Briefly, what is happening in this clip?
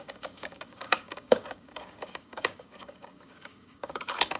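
Screwdriver turning screws in the case of a Soundesign cassette recorder: irregular small clicks and ticks of the metal tip on the screw heads and the housing.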